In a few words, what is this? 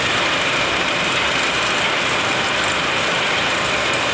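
snow blower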